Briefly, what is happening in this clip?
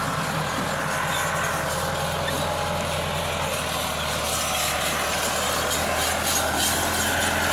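Massey Ferguson 375 tractor's four-cylinder diesel engine running steadily under load as it pulls a 16-disc offset harrow through the soil.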